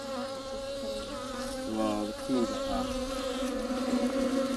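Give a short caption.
Many bees buzzing steadily inside a hollow tree trunk, a continuous layered hum.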